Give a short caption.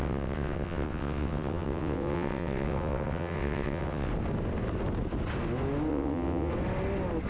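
Can-Am Maverick X3's turbocharged three-cylinder engine revving hard through an aftermarket Yoshimura exhaust while driving off-road.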